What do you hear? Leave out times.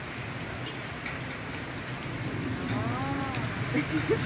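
Steady rain falling, with road traffic running on a wet street.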